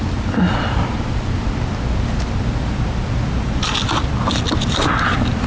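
Garden trowel digging and scraping through loose potting soil in a pot, with a brief scrape early on and a cluster of short, crunchy scrapes in the second half.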